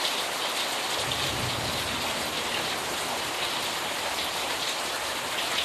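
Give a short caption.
Steady rain falling into standing water on a flooded yard and street.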